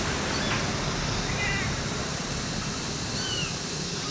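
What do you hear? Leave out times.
Month-old kittens mewing: many short, high, thin mews scattered throughout, over a steady low background rumble.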